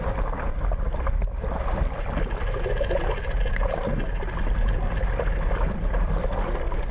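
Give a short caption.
Water sloshing and splashing around a camera held just below the sea surface beside a fishing boat, muffled, with a steady low rumble underneath.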